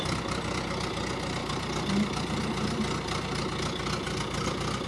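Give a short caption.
JCB 3DX backhoe loader's diesel engine running, its speed rising and falling several times as the loader digs soil and lifts the bucket.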